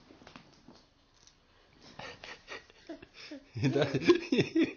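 A baby chewing a wafer biscuit: faint clicks, then a run of short crunches about two seconds in. Near the end comes a loud, uneven burst of vocal sound.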